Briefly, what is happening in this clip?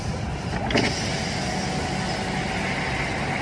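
Low, steady rumble of a Mercedes-Benz S-Class moving slowly, heard from inside the cabin, with a few light clicks.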